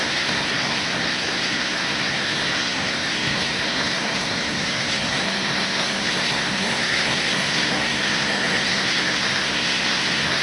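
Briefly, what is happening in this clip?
Steady whirring hiss of HO-scale model trains and Tyco US-1 slot trucks running, small motors and wheels on plastic track, with a faint steady whine.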